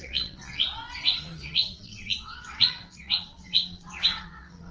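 A bird calling in a steady series of short, high chirps, about two a second.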